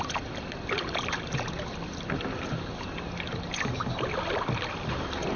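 A double-bladed kayak paddle dipping into river water, alternating sides, with small splashes and drips between strokes.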